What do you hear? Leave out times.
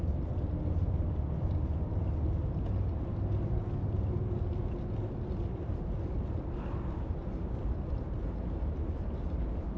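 Steady low rumble of wind on the microphone and bicycle tyres rolling along a trail, with a faint steady hum underneath.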